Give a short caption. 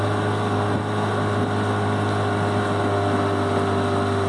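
Outboard motor of a motorboat running steadily at cruising speed.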